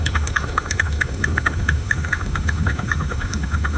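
Young kitten suckling milk from a feeding bottle: faint, rapid wet clicks of its mouth on the teat, several a second.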